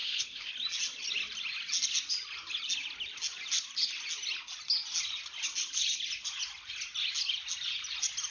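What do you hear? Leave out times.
A flock of budgerigars chirping and chattering nonstop, many high-pitched calls overlapping.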